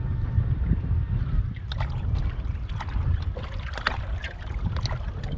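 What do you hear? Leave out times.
Wind buffeting the microphone in a steady low rumble, with water lapping and slapping against a bass boat's hull.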